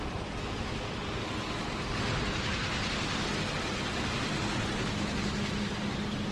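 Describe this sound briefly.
John Deere STS combines running in a soybean field: steady engine and threshing noise.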